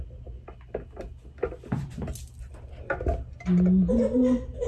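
Scattered light clicks and knocks from handling kitchen utensils and dishes. A short vocal sound with a rising pitch comes about three and a half seconds in.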